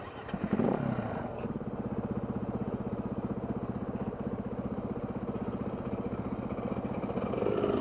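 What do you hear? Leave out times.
A KTM dirt bike's engine runs steadily at idle.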